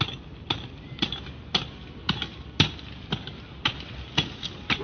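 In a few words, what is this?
hoe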